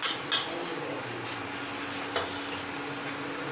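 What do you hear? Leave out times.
Cumin seeds sizzling steadily in hot oil in a nonstick frying pan.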